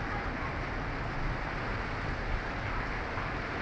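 Heavy rain falling steadily, an even hiss of downpour.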